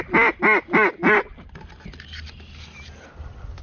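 A mallard duck call blown in a quick run of about six loud quacks, about four a second, stopping after a second and a half.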